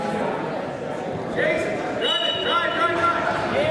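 Crowd murmur at a wrestling match, then loud shouting voices from about halfway through, several raised calls overlapping.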